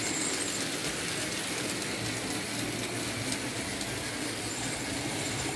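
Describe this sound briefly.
Märklin H0 model train, a BR 74 steam locomotive pulling open freight wagons, running steadily: the whir of its small electric motor and the rumble of wheels on the track.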